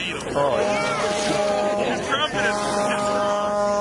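People's voices over a steady droning tone, which breaks off briefly twice.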